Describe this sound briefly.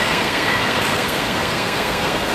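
Steady rumble of city street traffic.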